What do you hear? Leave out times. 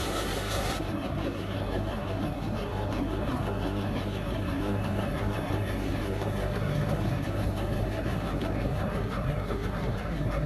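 Tractor engine running steadily as it powers a brick-making machine through its chain and gear drives, a constant low mechanical drone with no change in speed.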